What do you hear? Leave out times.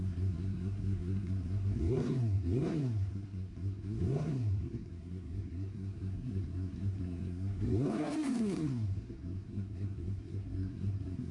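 BMW S1000RR inline-four idling on its stock exhaust.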